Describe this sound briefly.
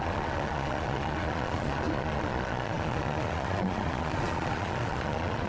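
Fishing boat's engine running steadily, a low even drone with no change in speed.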